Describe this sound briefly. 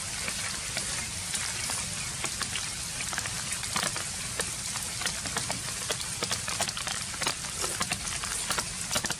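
Close-up eating sounds of a man chewing steamed climbing perch: many irregular sharp clicks and smacks of chewing, over a steady low background noise.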